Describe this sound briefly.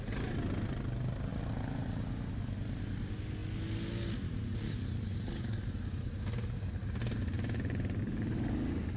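ATV (quad bike) engine under way, its revs rising and falling with the throttle as it drives along dirt tracks.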